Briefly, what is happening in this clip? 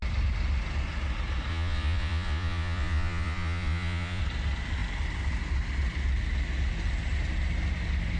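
Ride in a moving train coach with the window open: wind rushing past and the wheels clattering over the track, with frequent sharp clicks.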